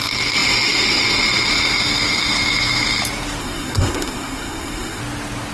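Lithe sub-ohm vape tank hissing with a high whistle as air is drawn through its small airflow holes during a steady inhale of about three seconds, a draw described as noisy. A single sharp knock follows about three and a half seconds in.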